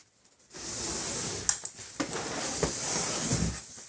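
A Dell PowerEdge R520 rack server's metal chassis being slid and turned around on a cardboard box: a steady scraping rub that starts about a second in, with a few light knocks.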